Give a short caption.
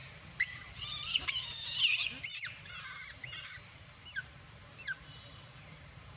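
Young long-tailed macaque screaming very loudly in a run of shrill, high-pitched shrieks, angry and scared.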